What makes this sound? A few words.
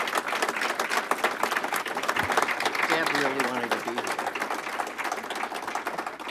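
applause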